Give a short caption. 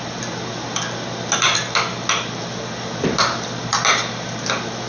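Metal spoons clinking against ceramic bowl and mug during stirring and scooping.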